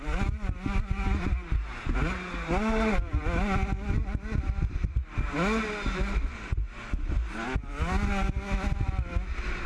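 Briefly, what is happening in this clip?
Motocross bike engine at racing speed, revs climbing and falling again and again as the rider accelerates out of corners and shifts through the gears. A heavy low rumble of wind buffets the helmet-mounted camera's microphone throughout.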